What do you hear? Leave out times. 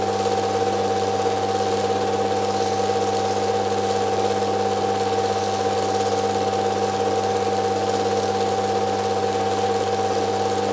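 Film projector running: a steady motor hum and mechanism whir that stays the same throughout.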